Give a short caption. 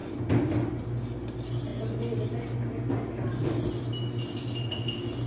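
Wire balloon whisk scraping and clinking against a stainless steel mixing bowl while egg whites are gently folded into cake batter.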